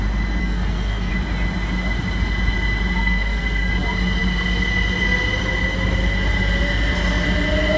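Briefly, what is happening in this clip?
Electric multiple unit train moving along the track with a constant low rumble of wheels on rail.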